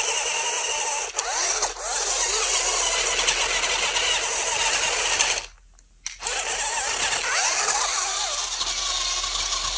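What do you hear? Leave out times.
Toy RC rock crawler's electric motor and gearbox whining under load as it climbs a dirt bank.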